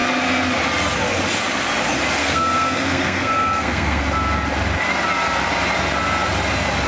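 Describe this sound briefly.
Diesel engines of wheel loaders and a Shantui bulldozer running under load while moving dirt.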